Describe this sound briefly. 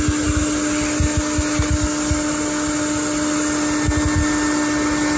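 Quantum X vacuum cleaner running at full suction through its hose attachment: a steady motor whine over rushing air.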